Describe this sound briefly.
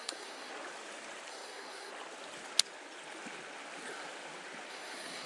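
Shallow creek water running steadily over a rippling riffle.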